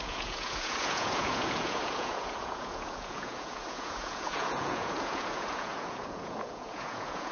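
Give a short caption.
Small waves breaking and washing up a rocky shore.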